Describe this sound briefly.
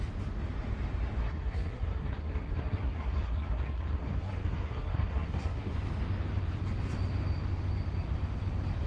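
Train passing close by: a steady, heavy rumble of railcars rolling on the rails, with scattered wheel clicks.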